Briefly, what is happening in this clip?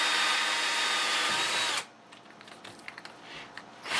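Cordless drill boring out a small metal tube with a D-size (0.246 in) twist bit to make a tubing adapter.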